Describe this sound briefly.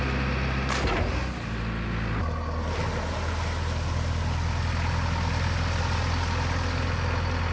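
JCB 3DX backhoe loader's diesel engine running under hydraulic load, its speed stepping up and down as the front loader bucket is raised and tipped.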